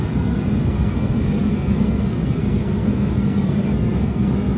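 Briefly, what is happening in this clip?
Embraer E195-E2's Pratt & Whitney PW1900G geared turbofan running at idle, heard from inside the cabin as a steady low drone with a constant hum.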